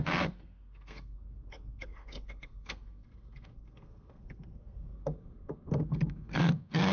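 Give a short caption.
Cordless 19.2-volt drill run in short bursts of the trigger, driving a machine screw into the rod holder's mount.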